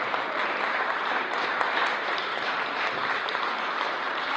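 Audience applause: many people clapping at once.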